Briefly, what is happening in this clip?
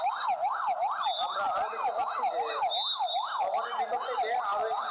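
Ambulance siren on a fast yelp.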